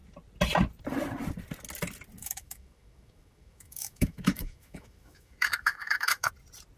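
Handling sounds of kitchenware on a counter: sharp knocks of a plastic food-processor bowl and a glass jar, a stretch of scraping after the first knock, and near the end a run of clicks and scraping as a lid is screwed onto the glass jar.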